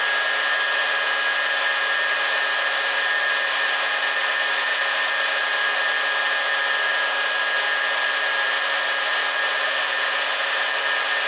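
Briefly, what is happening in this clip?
Electric heat gun running steadily, a blowing hiss with a constant whine, used to heat a foam sheet soft enough to bend.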